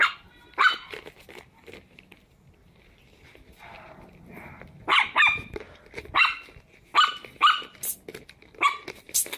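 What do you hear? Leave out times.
Ten-week-old Chihuahua puppies yapping in short, high-pitched barks as they play.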